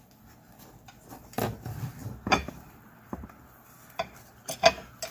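Metal roof rack bracket being handled and fitted, giving a scattering of sharp metallic clinks and knocks, several close together near the end.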